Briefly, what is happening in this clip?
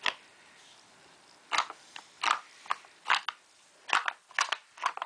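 Plastic locking pegs and drawers of a wooden dog puzzle board clacking and knocking as it is handled and set up.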